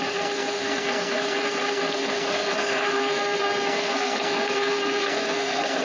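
Electric ice cream maker running steadily: its motor turns the frozen canister of chocolate ice cream base against the mixing blade with an even hum and a whir. This is the start of churning, soon after the liquid base was poured in.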